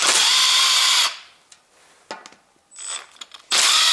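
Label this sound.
impact driver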